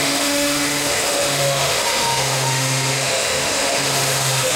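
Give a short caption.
A small engine running at a steady speed.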